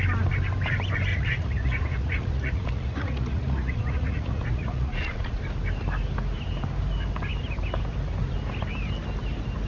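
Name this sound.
duck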